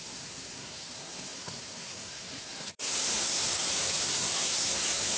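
Water pouring over a low-head dam spillway: a steady rushing hiss. It is fainter at first, then becomes louder and closer after a sudden break about three seconds in.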